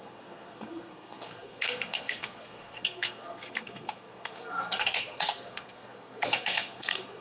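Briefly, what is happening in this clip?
Computer keyboard being typed on in short bursts of quick keystrokes, about seven bursts separated by brief pauses.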